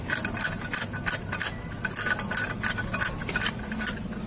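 Light metallic clicks and taps, irregular at a few a second, as a hand works a splined steel shaft at the opened clutch side of a Honda EX5 Dream engine.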